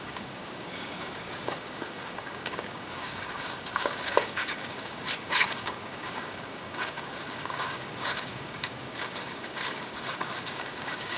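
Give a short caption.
Copper tissue foil paper crinkling and crackling as it is folded and creased by hand, with irregular sharp clicks.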